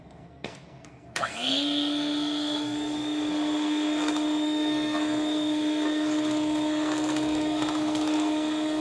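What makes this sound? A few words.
hand mixer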